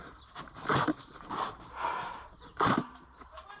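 ICS CXP-APE electric airsoft rifle firing two single shots, sharp short cracks about two seconds apart.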